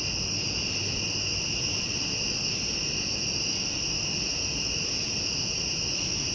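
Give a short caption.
Chorus of crickets and other night-singing insects calling continuously, steady at two distinct pitches, one high and one somewhat lower.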